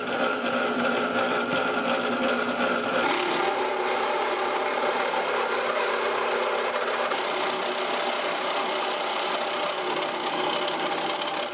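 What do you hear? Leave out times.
Drill press cutting steel plate with a step bit and a hole cutter.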